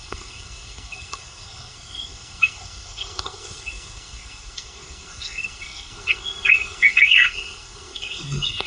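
Wild birds chirping in short, scattered calls over a quiet background, with a quick run of louder chirps about six and a half seconds in. A few soft low thuds come near the end.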